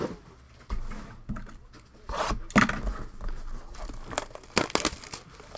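Plastic shrink-wrap being torn off a trading-card hobby box and crinkled. A dense tearing rip stops just after the start, followed by scattered short crackles and rustles.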